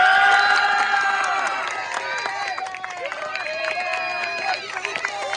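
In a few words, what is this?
crowd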